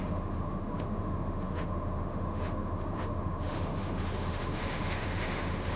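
Steady low hum of a car idling, heard inside the cabin, with a few soft clicks while she chews. From about three and a half seconds in, a paper napkin crinkles over the hum.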